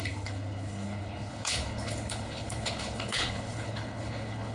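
Doors of a large egg incubator being pushed shut, with two sharp clicks about a second and a half apart over a steady low hum.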